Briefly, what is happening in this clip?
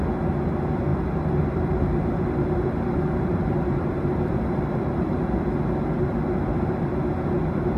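Steady cabin noise inside a Boeing 737-800 under way: its CFM56 jet engines and the airflow give an even rush with a steady hum running through it.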